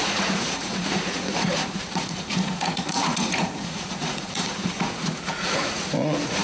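Cloth filter bag rustling as it is worked over the dust collector's outlet, with a few light metallic clicks from the steel band clamp being fitted around it, the sharpest a little after halfway and again about four and a half seconds in.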